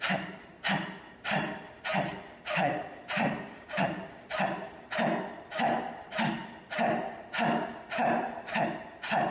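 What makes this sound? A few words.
breathing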